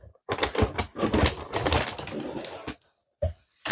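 Cardboard shipping box and its packing being handled and shifted, a dense rustling and scraping that runs for about two and a half seconds, stops briefly about three seconds in, then starts again near the end.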